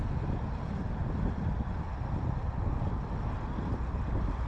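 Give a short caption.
Wind buffeting the microphone: a steady, gusty low rumble with no distinct events.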